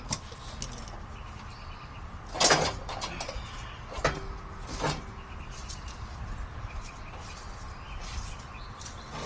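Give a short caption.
Rubber air hose and its fittings being handled and moved about: scattered clicks and knocks.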